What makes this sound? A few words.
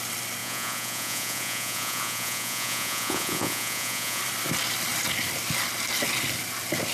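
frying food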